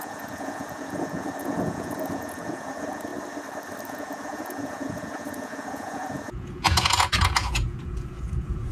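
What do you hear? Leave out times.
Small plastic parts and a metal Allen key being handled: light clicking and scraping as a screw is worked into a 3D-printed plastic bed pull.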